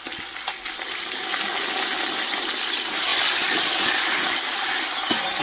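Chopped tomatoes sizzling in hot oil in a large aluminium pot along with shallots and green chillies as a ladle stirs them. The sizzle builds about a second in. A few light knocks of the ladle against the pot come near the end.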